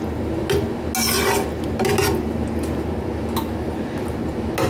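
Metal spoon stirring corned beef and beans in a nonstick pan. Several clinks and short scrapes of the spoon against the pan, the loudest clink near the end.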